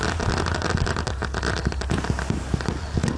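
Fireworks: a dense, continuous crackle of many small bursting stars, thinning near the end to a handful of separate sharp bangs.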